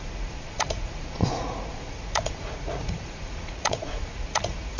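About five faint, sharp computer mouse clicks, spaced a second or so apart, the last two close together.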